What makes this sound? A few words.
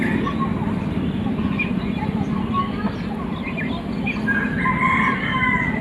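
rooster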